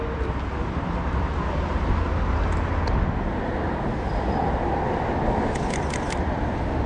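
Sony a7 mirrorless camera shutter firing in a quick cluster of sharp clicks about five and a half seconds in, as a photo is taken. A steady low rumble of street background noise runs underneath.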